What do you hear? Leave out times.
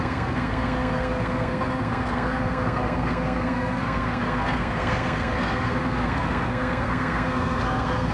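Car engine idling and rumbling along at low speed, a steady unchanging drone.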